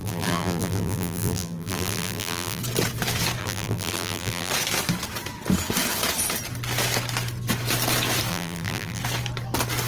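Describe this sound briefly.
Crumpled paper packing rustling and crackling as hands dig through a cardboard box, in dense irregular handling noise with sharp crackles. A low steady hum comes and goes underneath.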